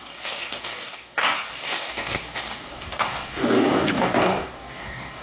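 A plastic parts bag crinkling, then hard plastic scooter parts being picked up and knocked and slid on a hardwood floor, with irregular knocks and scrapes, the loudest around three and a half seconds in and a sharp knock near the end.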